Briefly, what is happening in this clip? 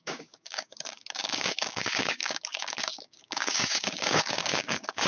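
A cardboard trading-card box handled and opened.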